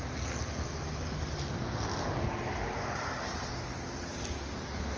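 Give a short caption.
Road traffic.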